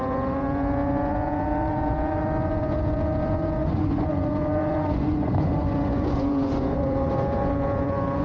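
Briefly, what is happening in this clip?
Kawasaki sport bike engine running at highway speed under steady wind and road rush.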